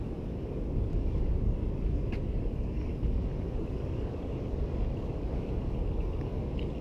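Steady low rumble of wind and sea surf at a breakwater, with a couple of faint clicks.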